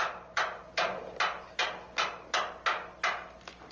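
A run of ten sharp knocks in an even rhythm, a little under three a second, each ringing briefly. The knocking stops shortly before the end.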